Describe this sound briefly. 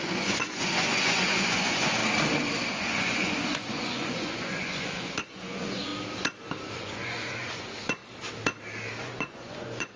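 Heavy butcher's cleaver chopping goat meat on a wooden tree-stump block: about fifteen sharp chops at an uneven pace, over a steady background hiss.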